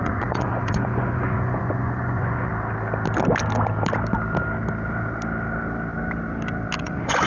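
Water splashing and sloshing beside a kayak as a fish held on a lip grip is lowered into the water and released, with a few handling knocks and a splash near the end, over a steady low hum.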